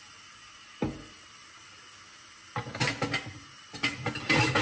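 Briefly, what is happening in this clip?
A wooden chopping board knocking against a plastic bowl and countertop.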